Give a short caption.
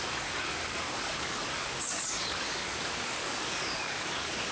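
Forest ambience: birds calling over a steady even hiss.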